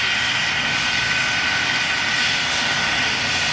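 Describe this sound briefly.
English Electric Lightning's twin Rolls-Royce Avon turbojets running as the jet taxis: a steady, loud rush with several high whining tones held over it.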